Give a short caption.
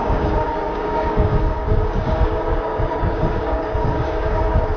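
Motorcycle engine running at a steady cruise, with wind buffeting the microphone.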